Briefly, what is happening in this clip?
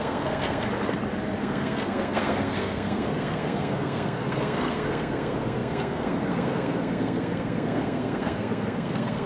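Ambient sound out on the water: motorboat engines running, with wind and waves.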